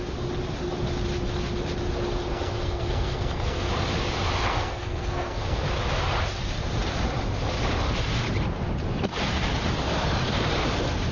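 Wind buffeting an action-camera microphone on a snowboard run, over the steady hiss and scrape of the board sliding across packed snow. A faint steady tone runs through the first half.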